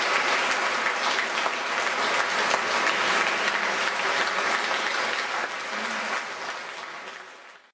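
Concert audience applauding, a dense, steady clapping that fades away near the end and then cuts off.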